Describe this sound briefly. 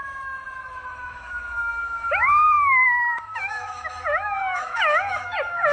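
Golden retriever puppy howling.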